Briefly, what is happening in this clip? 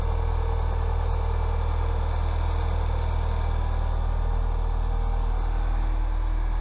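2010 VW GTI's 2.0 TSI turbocharged four-cylinder engine idling steadily.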